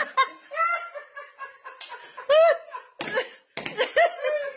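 A woman laughing in repeated short, high-pitched giggling bursts.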